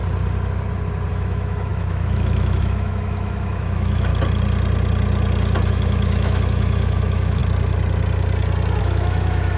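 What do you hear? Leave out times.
Swaraj 963 FE tractor's three-cylinder diesel engine running steadily while it powers the hydraulics of its mounted backhoe loader.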